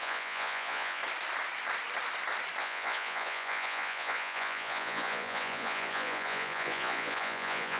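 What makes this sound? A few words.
applause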